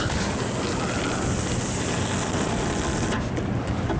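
Fishing line hissing off a spinning reel's spool as a cast flies out, cutting off suddenly about three seconds in, followed by a few faint clicks, over a low steady rumble.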